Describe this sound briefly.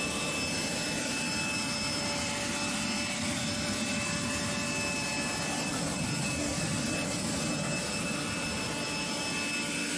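Kobalt 40V Max cordless leaf blower running steadily, blowing water off a car's paint.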